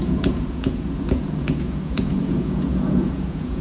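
White pen tip tapping dots of snow onto watercolor paper: a series of light ticks, about five in the first couple of seconds, then fainter.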